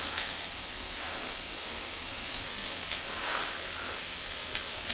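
Computer keyboard keys tapped a few at a time, in scattered, irregular clicks.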